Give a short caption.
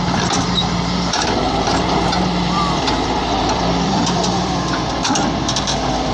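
Doosan DX140W wheeled excavator's diesel engine running under load, its pitch stepping up and down as the hydraulics work. Frequent sharp clanks and scrapes come from the bucket dragging soil to level the ground.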